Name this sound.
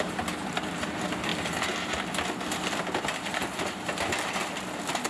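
garbage truck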